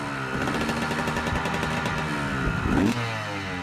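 Two-stroke motocross bike running on the stand-still with its rider aboard. The revs sink slowly, then a sharp throttle blip comes about three seconds in and the revs fall away again.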